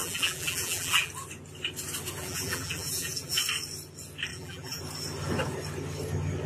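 Steady low drone of a fishing ship's deck machinery, with scattered knocks and watery splashes from a brailer net of tuna being lowered into the deck hatch.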